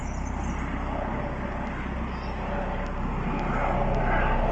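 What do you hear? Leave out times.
ADAC rescue helicopter flying past overhead.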